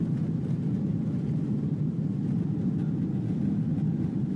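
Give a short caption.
Cabin noise aboard a Boeing 777-300ER during its takeoff roll: the GE90 engines at takeoff thrust and the aircraft rolling down the runway, a loud, steady, deep noise that does not change.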